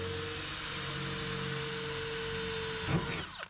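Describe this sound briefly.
Cordless drill running at a steady high speed, drilling into the metal tub of a ute.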